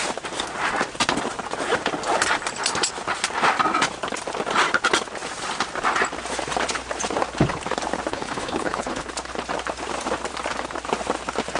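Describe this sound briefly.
Rain falling steadily on a tent, with many sharp drop taps throughout.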